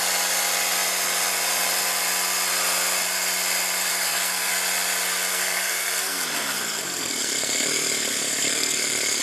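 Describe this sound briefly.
Gas-engine portable band sawmill running steadily at speed.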